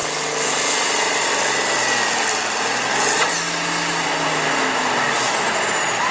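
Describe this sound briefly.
Farmall Turbo tractor's turbocharged diesel engine running hard under load while dragging a pulling sled, with a thin high whine above the engine note.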